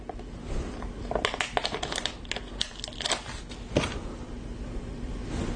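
A LEGO sticker sheet crinkling and crackling as a sticker is peeled off it: a quick run of small clicks and rustles, with a sharper knock about three and a half seconds in as the plastic pieces are handled.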